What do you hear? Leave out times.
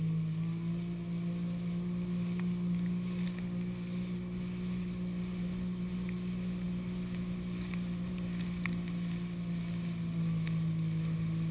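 A two-stroke jet ski engine running at a steady cruise.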